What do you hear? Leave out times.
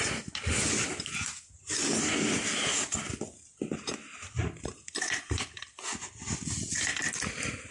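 Hands handling a Sturm AG9012TES angle grinder, its motor off: irregular rustling and rubbing with small clicks as the tool is moved and worked around its disc and guard.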